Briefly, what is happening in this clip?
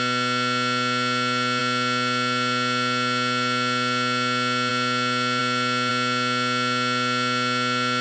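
A steady, unchanging hum made of several held tones at an even level throughout.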